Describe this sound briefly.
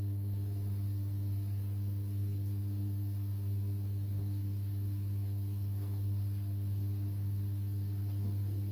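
Steady low hum of an aquarium filter pump.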